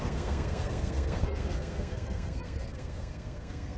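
Freight train cars rolling past on the rails, a steady low rumble, getting a little quieter in the second half as the end of the train goes by.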